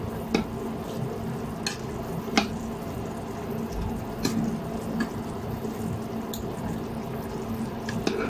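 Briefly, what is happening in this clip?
A metal spoon stirring a pot of simmering soup, clinking against the pot now and then over a steady low hum.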